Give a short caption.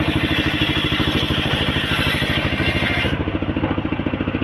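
Homemade engine-driven circular sawmill running steadily as its blade cuts coconut-palm wood.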